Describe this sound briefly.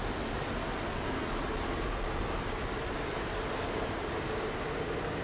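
Steady drone of a B-17 bomber's four Wright R-1820 Cyclone radial engines in cruise flight, heard inside the fuselage together with the rush of air past the airframe.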